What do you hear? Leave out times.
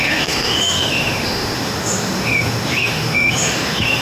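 Outdoor ambience.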